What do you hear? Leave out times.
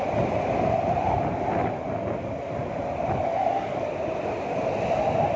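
Strong typhoon wind rushing steadily, with a howl that wavers slightly in pitch.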